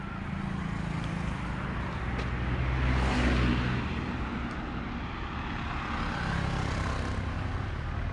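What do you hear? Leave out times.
Road traffic on a two-lane road.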